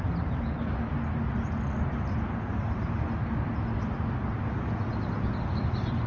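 Steady low rumble and hiss of outdoor background noise, with a few faint high chirps about one to two seconds in.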